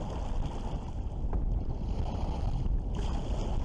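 Wind buffeting the microphone, with water lapping and splashing against the kayak's hull on choppy water.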